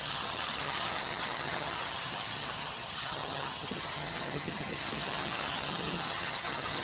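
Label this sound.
waves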